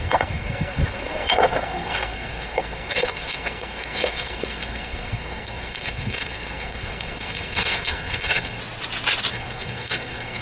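Cleaver blade tapping and scraping on a wooden chopping block as garlic cloves are peeled: scattered sharp clicks, then clusters of softer scraping and rustling of the papery skins in the second half.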